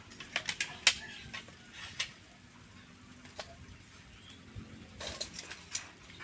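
Scattered sharp clicks and clinks of bildat shells being handled, knocking against each other and a stainless steel bowl and set down on a wire grill over coals. The loudest click comes about half a second in, with a second cluster near the end.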